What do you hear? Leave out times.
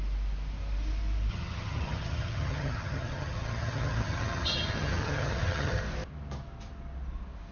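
Outdoor street noise: a steady low rumble of road traffic.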